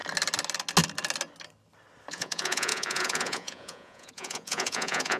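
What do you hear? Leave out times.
A ratchet strap being cranked hard in three bursts of fast clicking.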